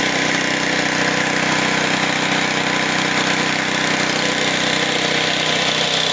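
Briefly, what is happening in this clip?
Residential snowmaking fan gun running steadily: a constant fan drone with several steady hum tones under the hiss of water spray blown out in a plume.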